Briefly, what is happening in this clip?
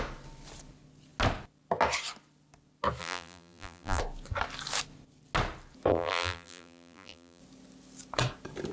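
Sourdough bread dough slapped down onto a wooden butcher-block counter during slap-and-fold kneading.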